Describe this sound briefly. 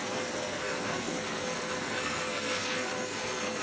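High-velocity pet dryer blowing air through its hose onto a wet animal's coat to dry it after swimming: a steady loud rush of air over a constant motor whine.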